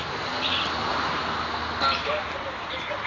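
Steady outdoor road-traffic noise with a low rumble, and faint snatches of men's voices in the background.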